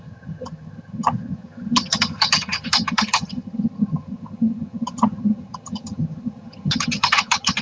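Typing on a computer keyboard: two quick bursts of keystrokes, one about one and a half seconds in and one about six and a half seconds in, with a few single clicks between them.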